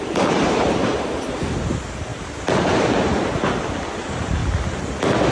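Diwali firecrackers and fireworks going off across a hillside valley: three sharp, loud bangs about two and a half seconds apart, each trailing off in an echo, with fainter pops between them.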